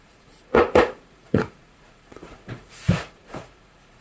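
A plastic mixing bowl and wooden spoon being handled and put down: three sharp knocks within about a second, then softer rustling and a dull thump.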